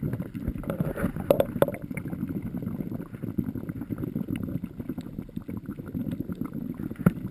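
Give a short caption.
Scuba diver breathing underwater through a regulator: long stretches of low, crackling exhaled bubbles, broken a few times by short hissing inhalations.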